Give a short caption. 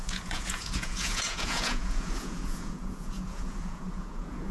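Handling noise from a 12-gauge over-and-under shotgun being lifted off its fabric gun slip and turned over.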